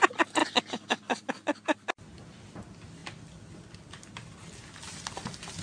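A dog barking rapidly, about five short barks a second, stopping abruptly a little over one and a half seconds in; after that, quiet room sound with a few faint clicks.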